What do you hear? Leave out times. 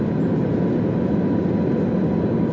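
Passenger jet cabin noise heard by the window seat: the steady rush of engines and airflow, with a faint steady whine, as the airliner descends on approach to land.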